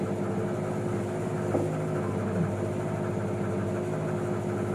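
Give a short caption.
A boat's engine running steadily with an even hum.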